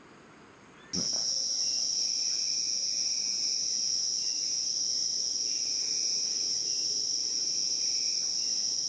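Tropical forest insects droning, a loud steady high-pitched buzz that starts abruptly about half a second in, with a fainter call pulsing beneath it about once a second.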